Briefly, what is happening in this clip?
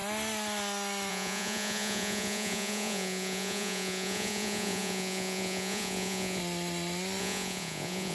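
A 1990 Stihl 064 AVEQ two-stroke chainsaw with a 40 cm bar and full-chisel chain, cutting discs off a spruce log at full throttle.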